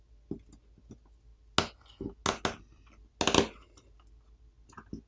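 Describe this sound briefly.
Sharp clicks and snaps as the Samsung Galaxy S24 FE's wireless charging coil and NFC antenna assembly is pried and lifted off the phone's frame. A handful of separate clicks.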